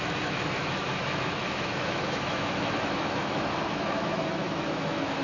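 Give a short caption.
Gasoline being dispensed from a farm fuel tank through a metered hose nozzle into a plastic gas can.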